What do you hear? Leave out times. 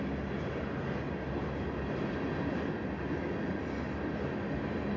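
Freight train cars rolling past, covered hoppers and tank cars, their wheels clacking over the rail joints in a steady loud rumble.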